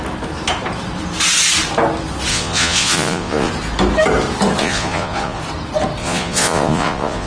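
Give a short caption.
Irregular knocks, clicks and rattles of a replacement A/C condenser being slid and worked into its mounts in front of the radiator.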